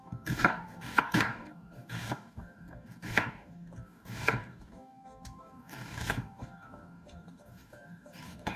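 Chef's knife dicing a red onion on a wooden cutting board: irregular knocks of the blade through the onion onto the board, about a dozen, coming more sparsely after the middle.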